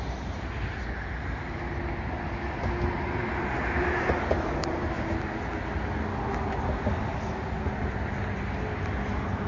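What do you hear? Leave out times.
Road traffic on a nearby street: a steady rumble of cars, swelling several times as vehicles go by, with a faint engine hum underneath.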